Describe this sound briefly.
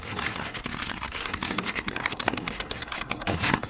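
Dot-matrix printer printing on tractor-feed paper.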